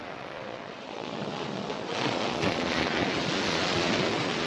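Ocean surf breaking on a sandy beach, swelling louder about two seconds in as a wave crashes close by, with wind buffeting the microphone.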